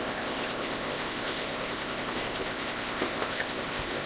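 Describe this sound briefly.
Steady, even rushing noise like heavy rain, with little bass: the masking track of a subliminal audio.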